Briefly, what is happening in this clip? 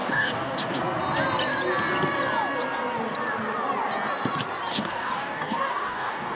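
Live court sound of a basketball game: the ball bouncing on the hardwood floor and sneakers squeaking, over the murmur of the arena crowd.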